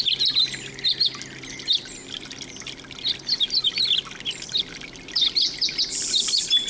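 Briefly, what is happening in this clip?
Small songbirds chirping and singing in quick repeated phrases over the steady trickle and splash of water falling from a tiered fountain.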